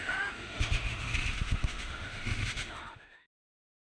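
People's voices close to an action camera, with low wind rumble and handling thumps on the microphone. The sound cuts off suddenly about three and a half seconds in.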